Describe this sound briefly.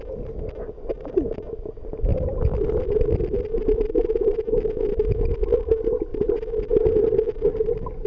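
Underwater ambience picked up by a camera beneath the surface: a steady, wavering mid-pitched hum over low rumbling, with scattered faint clicks and crackles.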